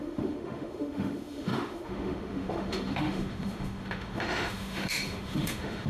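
Scattered light knocks and clatter, like objects being handled, over a steady low hum that starts about two seconds in.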